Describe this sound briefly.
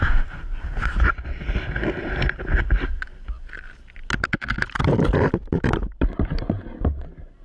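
Water splashing and gurgling around a waterproof camera dipped in and out of an ice-fishing hole, with many irregular knocks on the camera housing.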